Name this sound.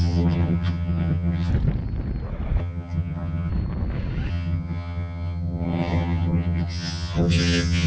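wind, kayak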